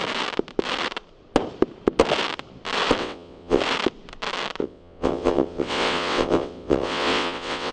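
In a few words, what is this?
firework cake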